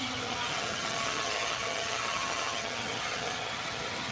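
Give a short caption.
Hydraulic excavator working: a steady diesel engine drone under load with faint whining from the hydraulics that drifts up and down in pitch as the bucket digs and the arm moves.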